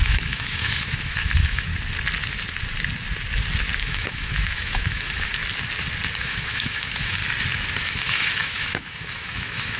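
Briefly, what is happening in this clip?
Chicken pieces and diced onion sizzling in oil in a steel pan over a wood fire, a steady frying hiss. Sharp metallic clicks now and then come from tongs striking the pan as the pieces are turned.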